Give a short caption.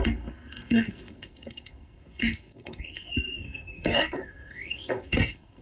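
Metal forks clinking and scraping against a plate while mixing instant noodles with sauce. About half a dozen separate sharp clinks.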